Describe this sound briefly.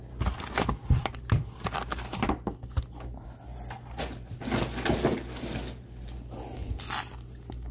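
Sealed foil packs of Upper Deck hockey cards crinkling and rustling as gloved hands pull them out of the hobby box and stack them, with irregular light clicks as the pack edges knock together.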